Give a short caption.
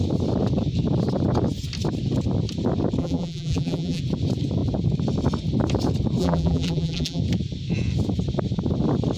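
Close rustling and scraping handling noise with many small clicks, as gloved hands work a MAP sensor and its plastic connector loose in an engine bay.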